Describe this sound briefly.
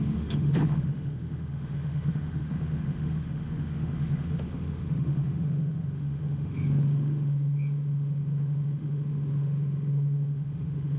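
A boat motor running steadily, a low even hum, with a few sharp clicks and knocks here and there.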